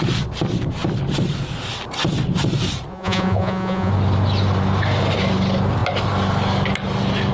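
Paintbrush strokes scratching over a bare wood board as a wood-ageing stain is brushed on. About three seconds in, a louder steady low hum takes over.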